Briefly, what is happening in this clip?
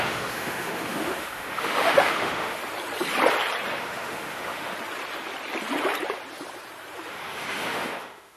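Small sea waves washing in among shoreline rocks.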